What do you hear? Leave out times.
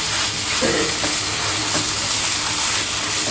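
Grated coconut sizzling as it roasts in a pan, stirred with a silicone spatula: a steady sizzle with scattered scrapes and taps of the spatula against the pan.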